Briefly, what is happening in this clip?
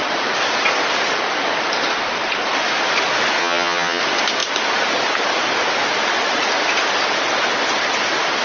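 Mountain stream water rushing steadily over rocks, an even hiss of running water, with a few faint clicks.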